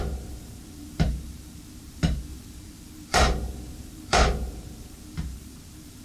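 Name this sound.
practice pad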